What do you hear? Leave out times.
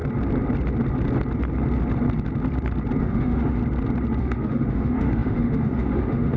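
Steady wind and road rumble from a camera travelling at speed along the road, with a faint steady hum over it.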